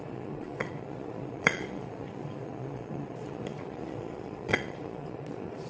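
Metal fork clinking against a plate three times, the sharpest about one and a half seconds in, over a steady low hum.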